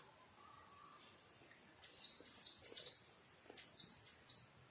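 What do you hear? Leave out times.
Steady high-pitched chirring of insects, with a small bird's short, sharp, high calls.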